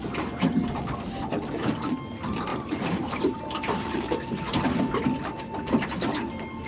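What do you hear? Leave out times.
Water sloshing and gurgling, irregular and continuous.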